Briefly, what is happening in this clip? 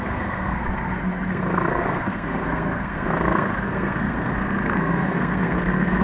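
Minibike's small single-cylinder engine running steadily under throttle, its pitch wavering a little as the rider eases on and off, heard from on board with wind noise and the rumble of riding over rough dirt.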